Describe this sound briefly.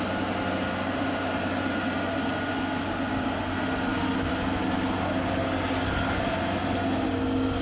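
Diesel engine of a rice combine harvester running steadily in a muddy paddy.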